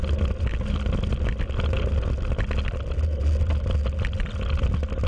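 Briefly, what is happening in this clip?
Wind buffeting the microphone of an action camera mounted on a mountain bike as it rides a dirt trail, a steady low rumble. Over it comes a constant clatter and rattle of the bike and camera mount jolting over bumps.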